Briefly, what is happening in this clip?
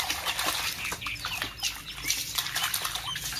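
Water splashing and sloshing in a tub as a plastic toy rifle is scrubbed by hand in it, with many small irregular splashes and drips.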